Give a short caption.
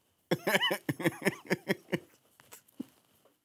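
Stifled laughter.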